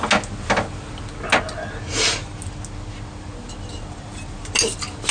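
A few scattered light clicks and knocks, the sharpest and loudest near the end: a bottle cap and bottles being handled and set down on a bar.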